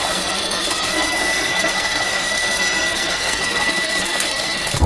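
Kitchen tap running a steady stream of water into a stainless steel pot of beans, a continuous rush with a faint steady high tone. The flow cuts off near the end with a short thump.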